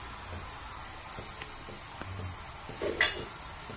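Mostly quiet kitchen room tone. A few faint clicks come about one and a half seconds in, and a short scrape-like burst about three seconds in.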